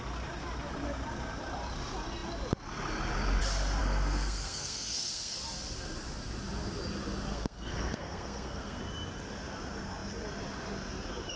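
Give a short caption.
City buses and a trolleybus in street traffic.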